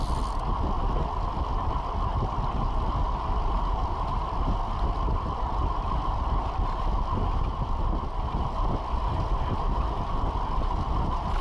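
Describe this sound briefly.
Steady wind rumble and road noise on a bicycle-mounted action camera riding at speed.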